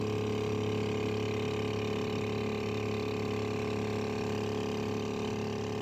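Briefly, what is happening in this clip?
A 1926 Johnson A-25 2.5-horsepower opposed-twin outboard motor running steadily under way, with water churning in its wake.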